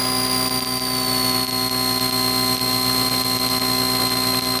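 Cessna 152's four-cylinder Lycoming engine and propeller droning steadily in level flight, heard in the cockpit as a hum with a high whine that drops slightly in pitch between one and two seconds in.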